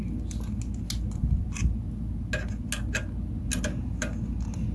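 Small screwdriver turning a mounting screw into the metal bracket of a Cooler Master Hyper 212 CPU cooler: irregular small clicks and ticks as the bit works the screw.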